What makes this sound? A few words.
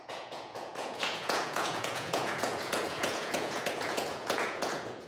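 applause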